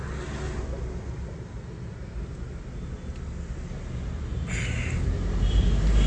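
Low engine and road rumble heard inside a car cabin, growing louder over the last two seconds. A short pitched whine sounds at the very start.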